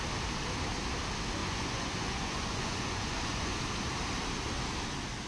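Dhuandhar Falls, a large waterfall on the Narmada River dropping about 30 m: the loud, steady rush of water plunging over the rocks.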